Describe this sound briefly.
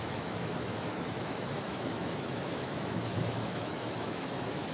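A river in flood rushing past: the steady, loud noise of fast-flowing muddy floodwater.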